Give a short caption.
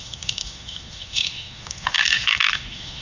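Walnut shells cracking: a stone knocks walnuts against a wooden cutting board and the shells snap apart by hand, in sharp irregular cracks and knocks. Birds chirp steadily in the background.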